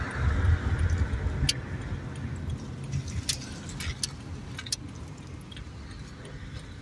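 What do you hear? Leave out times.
Steady low engine and road hum inside a moving car's cabin.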